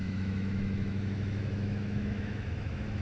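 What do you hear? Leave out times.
Motorcycle engine pulling away from a stop, its pitch rising as it accelerates.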